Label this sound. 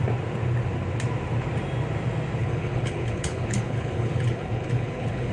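plastic parts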